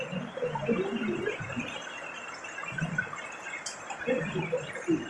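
Steady rush of a shallow stream flowing over rocks and through a stone-filled gabion weir, with faint murmuring voices and a single sharp click about three and a half seconds in.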